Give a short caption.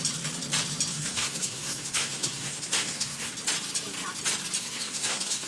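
Homemade motor-driven mulch-film hole-punching machine running: a rapid, even metallic clicking and clatter from its chain, sprockets and punch mechanism, with the plastic film rustling as it feeds through.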